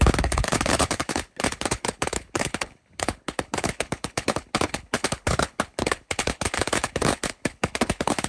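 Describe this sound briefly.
A long string of Black Cat color salute firecrackers going off in a rapid, continuous run of very loud bangs.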